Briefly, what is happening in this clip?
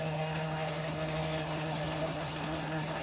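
Two-stroke Husqvarna cut-off saw running low.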